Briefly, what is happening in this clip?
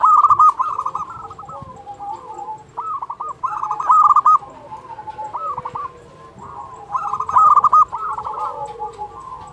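Local zebra dove (perkutut) singing.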